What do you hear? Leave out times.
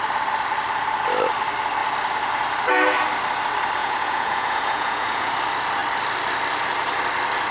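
Semi-truck prime mover running as it drives slowly past.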